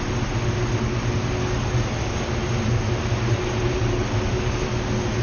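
Spray booth ventilation running: a steady rush of air with a constant low hum.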